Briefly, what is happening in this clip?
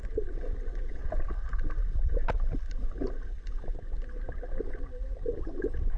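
Muffled underwater water noise and low rumble picked up by a camera held underwater, with muffled voices coming through.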